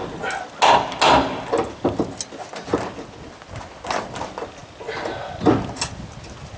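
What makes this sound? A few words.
knocks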